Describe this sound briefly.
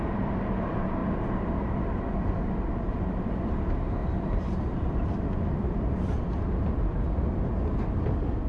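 Madrid Metro electric train pulling out.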